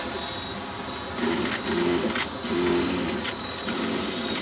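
Ikarus Eco8 electric RC helicopter flying at a distance: a faint steady high whine from its motor and rotor. Between about one and a half and three seconds in, a few short low steady tones sound over it.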